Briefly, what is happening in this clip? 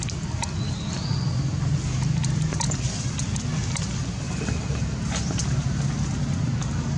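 Steady low rumble of motor traffic or an engine, with scattered sharp clicks and a couple of brief high chirps.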